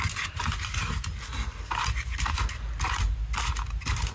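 Hard plastic parts of a clamp-on magnifying lamp being handled and screwed together: a run of small irregular clicks, scrapes and rustles.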